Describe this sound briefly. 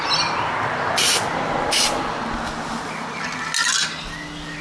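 Aerosol spray paint can hissing in three short bursts onto the water surface, laying a paint film for hydro dipping; the last burst is the longest and loudest. A light click follows a little later.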